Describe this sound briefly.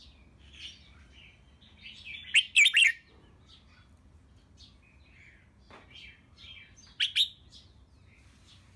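Red-whiskered bulbul singing.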